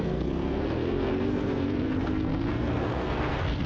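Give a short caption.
Yamaha Ténéré 700's parallel-twin engine under way, its revs climbing and dropping several times as the bike accelerates and shifts, with heavy wind buffeting on the microphone.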